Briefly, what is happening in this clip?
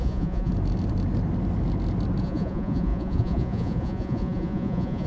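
Steady low rumble of engine and road noise heard inside a Maruti Suzuki Swift's cabin as it drives along, running on a newly replaced clutch plate and pressure plate.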